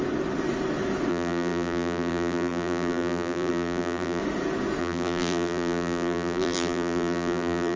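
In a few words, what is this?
spatula stirring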